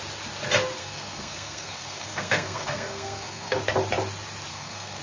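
Spice paste and chili frying in hot oil in a non-stick pan, sizzling steadily while a metal spoon stirs it. A few sharp clicks and scrapes of the spoon against the pan come about half a second in, near the middle, and in a quick cluster later on.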